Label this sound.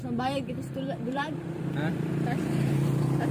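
vehicle engine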